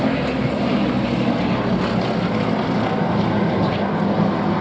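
Bristol Blenheim's twin Bristol Mercury nine-cylinder radial engines droning steadily as the bomber flies a low pass.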